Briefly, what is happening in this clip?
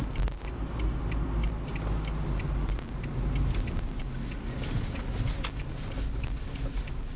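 Road-vehicle noise.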